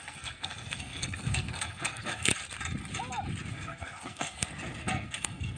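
Pair of Ongole bulls pulling a small two-wheeled giraka cart across a dry stubble field: uneven clatter of hooves and the cart rolling over rough ground, with short high calls a few times in the second half.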